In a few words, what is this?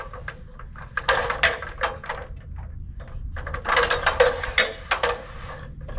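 ratchet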